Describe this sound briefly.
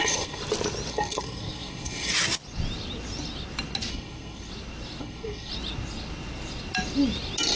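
Metal ladle scraping and clinking against a metal cooking pot as soup is ladled into bowls, with a handful of sharp clinks spread through.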